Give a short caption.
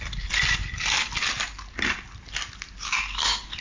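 Close-up crunching and chewing of paprika potato chips: irregular sharp crisp crunches with short pauses between bites.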